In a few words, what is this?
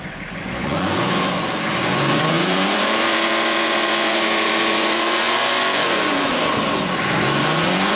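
diesel engine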